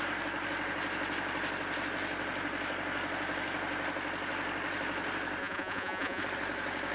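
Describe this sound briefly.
An engine running steadily at idle, with the hiss and splatter of water from a hose spraying into plastic crates of fish.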